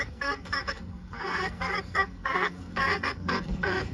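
Hens in a coop clucking and squawking in a run of short calls, about three or four a second, over a steady low hum.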